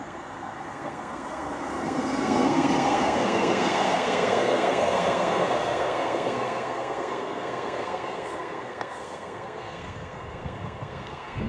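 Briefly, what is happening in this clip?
East Midlands Trains Class 153 single-car diesel multiple unit passing below.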